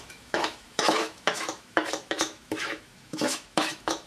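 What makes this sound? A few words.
fork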